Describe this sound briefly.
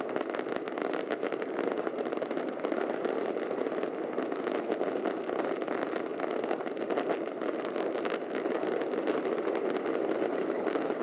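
Large fireworks display: a dense, continuous crackling and popping, many rapid reports blending into one steady rattle with no pauses.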